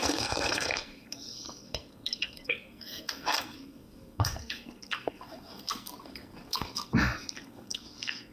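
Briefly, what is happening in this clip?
A taster aerating a mouthful of wine: quiet slurps of air drawn through the wine and swished around the mouth.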